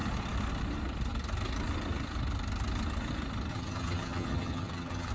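Small four-wheel-drive farm tractor's diesel engine running steadily at low engine speed.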